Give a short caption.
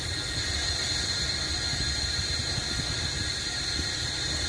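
Low, steady rumble of an Alsthom diesel locomotive shunting a cut of covered bogie wagons slowly away.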